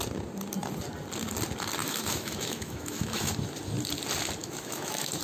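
Packaging being handled and crinkled while a saree is packed and taped, a dense run of small crackles that grows fuller about a second in.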